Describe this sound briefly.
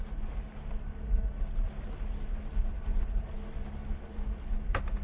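Towboat's engine running steadily under way.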